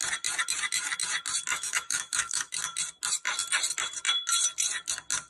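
Metal spoon clinking rapidly against a ceramic bowl, about five clicks a second, as vinaigrette is beaten to emulsify the oil into the vinegar and mustard. The clinking stops near the end.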